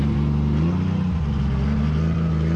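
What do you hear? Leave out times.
BMW drift car's engine idling steadily while creeping forward.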